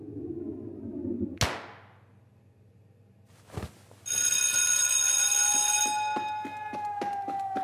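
One sharp smack about one and a half seconds in, a hand hitting a volleyball. A little over two seconds later an electric school bell starts ringing loudly and keeps ringing, its hammer beating rapidly.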